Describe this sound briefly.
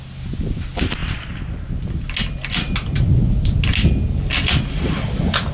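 Gunfire at a shooting range.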